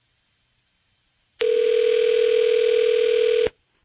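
Telephone ringback tone on an outgoing call: one steady ring about two seconds long, starting a little over one and a half seconds in and cutting off sharply, while the line waits to be answered.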